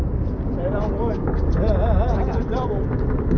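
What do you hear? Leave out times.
A boat's engine running steadily, a continuous low hum, with indistinct voices in the background.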